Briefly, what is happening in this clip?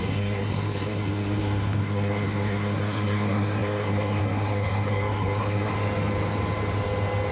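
Amphicar amphibious car under way on the water, its four-cylinder engine running steadily at speed as a loud, even drone. Rushing water and wind noise run under it.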